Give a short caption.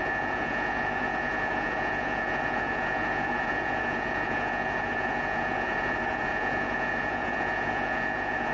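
Steady machinery hum with a constant high whine from the vacuum chamber's pumping equipment, which keeps the chamber at high vacuum during a pulsed plasma thruster firing test.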